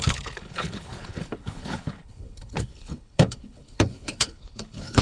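Fishing gear rattling and clattering inside a boat's rod locker as a fish-measuring board is dug out from among the stowed rods, followed by several sharp knocks of hard gear, the loudest about three seconds in.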